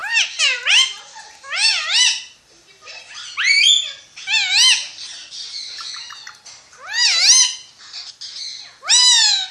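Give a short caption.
Ringneck parakeet calling.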